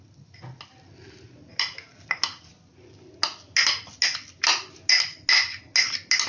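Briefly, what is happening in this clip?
Steel spoon scraping and tapping against the inside of a small metal cup to knock crumbled paneer out: a few scattered clinks.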